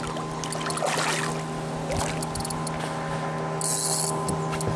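A hooked bass splashing and thrashing at the water's surface as it is played in on a topwater lure, with one sharp splash about a second in and a short hiss near four seconds. A steady low hum runs underneath.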